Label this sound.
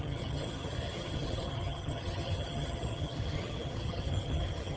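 insects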